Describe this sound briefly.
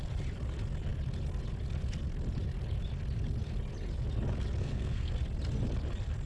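Steady low rumble of a moving bicycle ride over interlocking concrete paving blocks: wind on the microphone mixed with tyre noise from the block joints. There are a few light rattles and clicks along the way.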